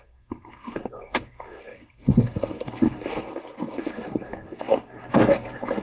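Irregular heavy thuds and knocks of fresh oil palm fruit bunches being handled and dropped into a wooden cart, with a sharp knock early on, a run of knocks in the middle and the loudest thump near the end.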